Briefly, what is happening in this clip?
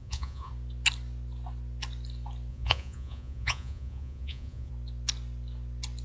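Close-miked crunching and chewing of Pringles potato crisps: sharp crunches come in irregular clusters as chips are bitten, with quieter chewing between them.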